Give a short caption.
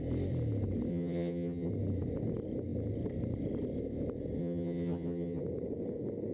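Quad (ATV) engine running while the machine is ridden up a rough trail, its pitch rising and falling as the throttle changes.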